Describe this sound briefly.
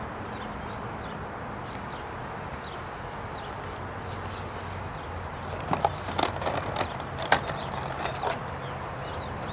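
Wood and tool handling on a plywood deck.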